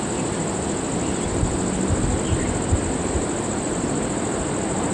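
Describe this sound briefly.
Steady high-pitched drone of insects, with a few brief chirps and occasional soft low thumps.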